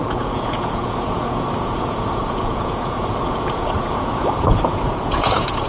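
Steady wash of lake water and wind around a bass boat, with a single thump on the boat about four and a half seconds in, followed by a brief flurry of splashing as a hooked fish thrashes at the surface beside the hull.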